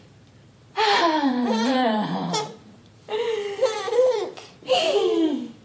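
Baby laughing in three bursts, starting about half a second in, with short pauses between them.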